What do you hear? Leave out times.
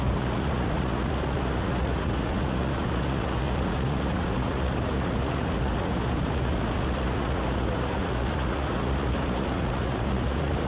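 Loud, steady rush of air around a Let L-33 Solo glider in flight.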